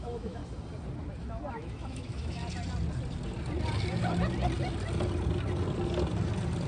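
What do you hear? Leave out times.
City street traffic on wet pavement: vehicles passing with tyre hiss and engine rumble.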